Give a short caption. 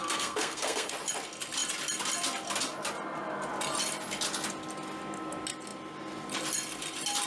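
Metal coins clinking and clattering in a coin pusher machine as coins are played into it and tumble onto the playfield, a dense run of irregular clicks throughout.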